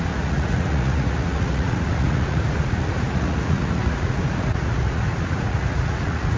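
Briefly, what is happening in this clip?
Steady heavy rain falling, a dense even hiss that neither builds nor fades.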